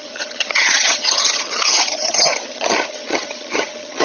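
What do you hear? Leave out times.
Close-miked eating: chewing and mouth clicks.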